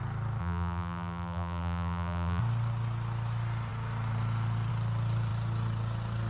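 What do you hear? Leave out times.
Honda HRC216 walk-behind mower running steadily under cutting load, its single-cylinder Honda GXV160 engine giving a constant low hum.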